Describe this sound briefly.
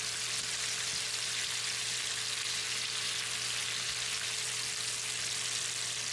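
Chopped bacon frying in a pan.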